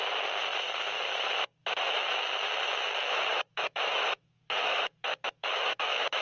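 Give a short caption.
Two-way radio static.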